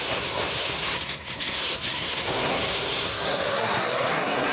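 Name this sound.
power saw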